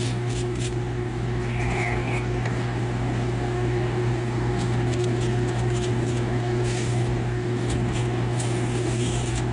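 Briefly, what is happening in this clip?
A putty knife scraping and spreading grout over ceramic floor tiles in short, irregular strokes, working it into joints where the grout was missing. A steady low hum runs underneath.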